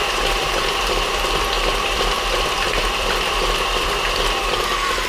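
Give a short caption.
Electric tilt-head stand mixer running with its flat beater turning batter in a steel bowl.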